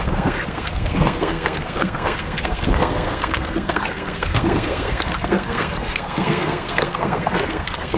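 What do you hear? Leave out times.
Canoe paddle dipping and splashing in the water, with water trickling and a steady rush of wind on the microphone.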